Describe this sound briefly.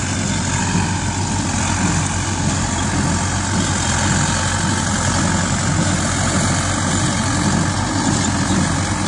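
Zetor 6211 tractor's diesel engine running steadily while it drives a Bamford Super 58 small square baler through the hay.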